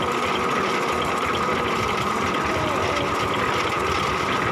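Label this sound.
machinery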